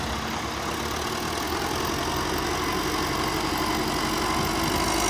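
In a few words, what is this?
wheel loader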